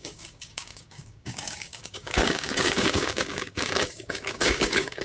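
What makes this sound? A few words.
plastic bag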